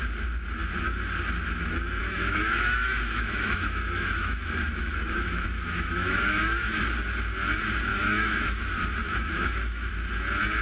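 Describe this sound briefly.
Snowmobile engine running at speed, its pitch rising and falling as the throttle is worked, over a steady rush of noise.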